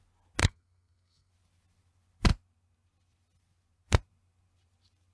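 Bra's elastic band pulled out and let go, snapping back three times a little under two seconds apart, each a sharp single slap.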